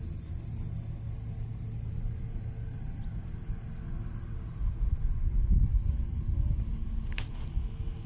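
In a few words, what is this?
chicken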